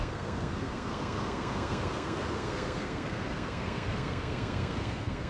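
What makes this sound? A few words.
ocean surf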